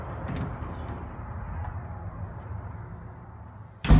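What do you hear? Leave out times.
A steady rumbling noise fades.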